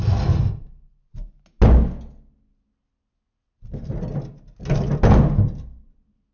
wheelbarrow put down on concrete floor metal hits impacts thuds and slide
recorded with Sony PCM-D50, Tascam DAP1 DAT with AT835 stereo mic, or Zoom H2